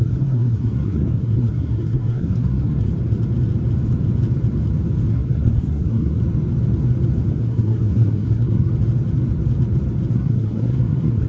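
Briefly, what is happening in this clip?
Steady, low cabin noise inside a Boeing 737-900ER from its CFM56-7B turbofan engines and airflow, heard from a main-cabin seat.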